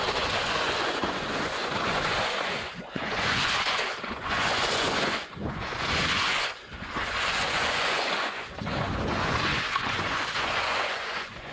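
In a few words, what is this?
skis on snow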